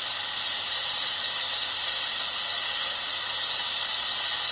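Recording of a car engine with an exhaust blow, a leak in the exhaust system, making a steady chuffing, played back from a flexi-disc on a small portable record player.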